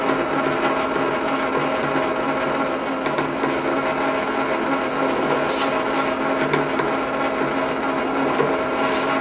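Bench drill press running steadily, with its motor humming, while a starter drill cuts spot holes into linen-reinforced phenolic sheet.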